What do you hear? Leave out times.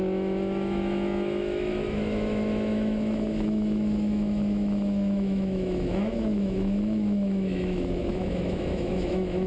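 Toyota AE86's engine running hard at high revs, heard loud from inside the cabin on track laps. Its pitch sags and climbs with the throttle through the corners.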